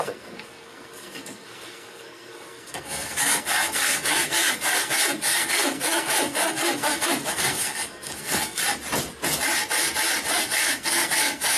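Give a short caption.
A thin steel saw blade sawing back and forth into a small wooden block held in a bench vise, cutting a kerf with quick, even strokes.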